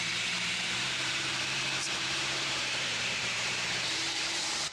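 Steady hiss with a low hum underneath, cutting out for an instant near the end.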